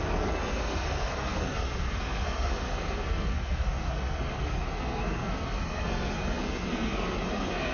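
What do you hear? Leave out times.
Jet blast from an Air France airliner's engines at takeoff thrust: a loud, steady jet noise with a heavy rumble of blast wind on the microphone.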